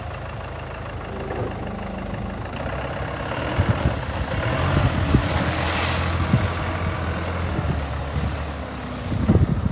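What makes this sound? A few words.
forklift engine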